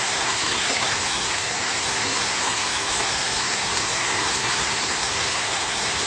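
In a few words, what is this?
floodwater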